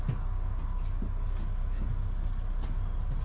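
Dennis Trident double-decker bus running, its engine a steady low drone heard from inside the upper deck, with scattered light rattles and clicks from the body.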